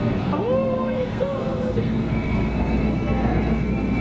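Busy indoor shop din, a loud steady rumble of crowd noise and hum, with a voice rising and then holding long drawn-out tones about half a second in, and faint steady high tones in the second half.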